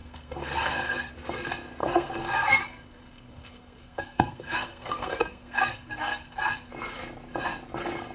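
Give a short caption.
Oiled fine vermicelli being scooped by hand from a glazed clay dish into the metal steamer basket of a couscoussier.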